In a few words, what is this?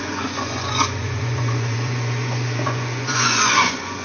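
juicer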